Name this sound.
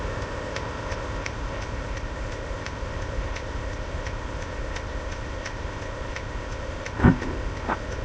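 turn signal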